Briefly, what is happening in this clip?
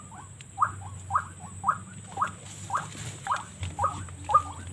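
White-breasted waterhen (ruak-ruak) calls.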